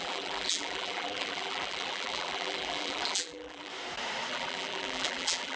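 A rack server being pulled out on its metal slide rails: three sharp clicks or knocks, about a second in, midway and near the end. Under them runs the steady fan hum of the servers still running in the rack.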